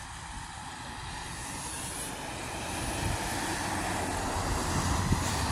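Short yellow Blue Bird school bus approaching and driving past, its engine and road noise growing steadily louder, with a low engine drone coming in near the end.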